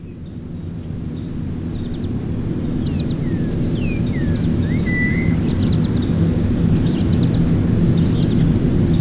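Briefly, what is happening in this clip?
Outdoor ambience fading in: a steady high-pitched insect drone, with scattered bird chirps that sweep quickly down or up in pitch, over a low steady rumble.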